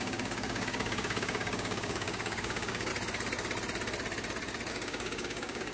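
Diesel tractor engine idling with a steady, even beat.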